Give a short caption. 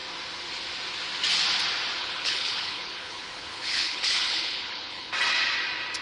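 TIG welding of titanium mesh to a titanium frame.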